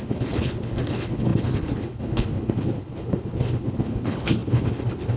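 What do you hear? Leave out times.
A piglet and a puppy scuffling together on carpet.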